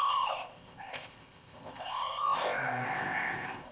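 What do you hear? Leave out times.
Goats and sheep bleating, one call after another, about ten in all, several with a quavering, wavering pitch.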